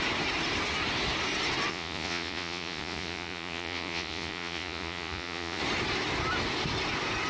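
Steady din of a huge feeding flock of seabirds on the water: many gulls calling at once over splashing. Single calls poke out faintly here and there.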